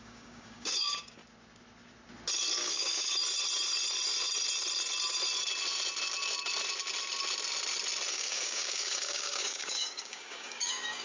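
Old Hamilton Beach blender grinding chunks of rock: after a brief clack, a loud rattling and clattering of stones thrown against the blades and jar starts about two and a half seconds in. A steady high motor whine comes through near the end.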